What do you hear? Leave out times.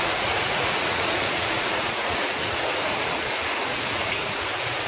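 A steady, even rushing hiss with no distinct events.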